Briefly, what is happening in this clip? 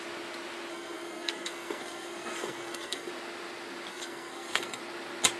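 A steady hum and hiss of background room noise.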